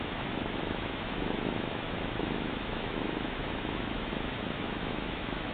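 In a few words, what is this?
cat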